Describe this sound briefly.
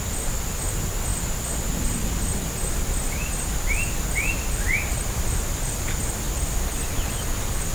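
Steady high-pitched trill of insects over a low rumble.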